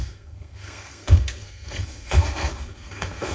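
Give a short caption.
Work boots stomping on a stuffed plush toy on a tarp-covered floor: irregular dull thuds.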